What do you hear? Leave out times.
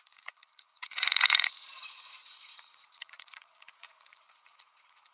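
Hands rubbing and wiping across a wet painted car panel during wet flatting with 1200-grit paper: light scattered scrapes and rubs.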